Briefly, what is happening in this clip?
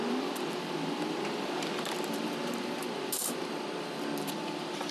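Quick-release bar clamps being released and handled.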